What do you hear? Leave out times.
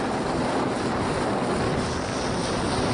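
1993 Kawasaki 650SX jet ski's two-stroke twin engine running steadily under way, under a heavy, even rush of wind and water.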